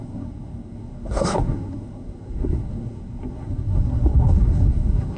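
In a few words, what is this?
fishing reel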